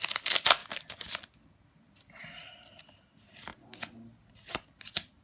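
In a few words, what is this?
trading cards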